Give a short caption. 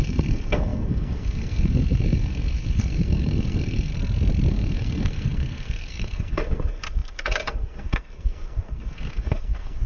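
Wind buffeting the microphone of an action camera on an Oggi Agile Pro mountain bike riding fast down a dirt forest trail, with tyre noise and bike rattle underneath.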